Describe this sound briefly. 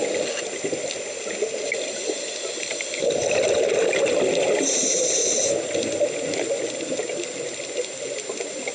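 Underwater breathing through a scuba regulator.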